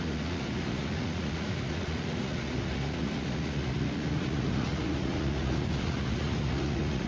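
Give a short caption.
Cabin sound of a 2007 New Flyer D40LFR diesel city bus under way.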